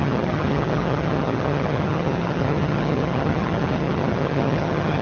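Steady rushing of water pouring over a river weir.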